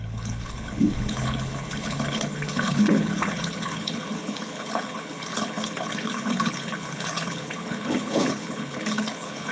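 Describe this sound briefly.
Water and trapped air spurting from a boiler purge hose into a utility sink while a hydronic heating zone is purged. The flow is steady, with crackling from air in the line and a few sharper pops.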